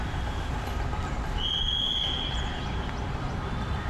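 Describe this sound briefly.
Outdoor ambience.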